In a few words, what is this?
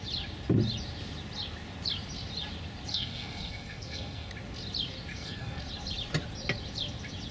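bird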